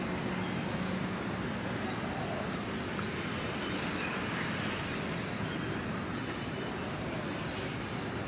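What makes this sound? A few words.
car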